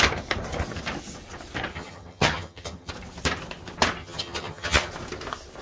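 A large folded paper instruction manual being folded back up by hand: a run of paper rustles and crinkles, with a sharper crackle about two and a half seconds in.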